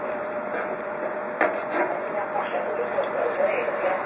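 Steady sizzling and burner hiss from a gas barbecue grill plate as steak cooks, with a single metal knock of knife or tongs against the plate a little under one and a half seconds in.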